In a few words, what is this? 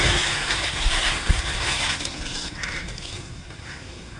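pouring powder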